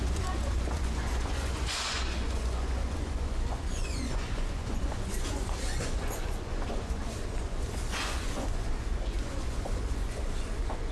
Massy, Gare RER Massy-Palaiseau, passerelle - Gare RER Massy-Palaiseau, Massy, passerelle
France, Massy, RER B
Massy, France, 10 September 2009, 18:35